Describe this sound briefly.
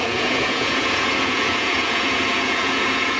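Countertop blender with a glass jar and stainless steel base running steadily, blending passion fruit pulp with water.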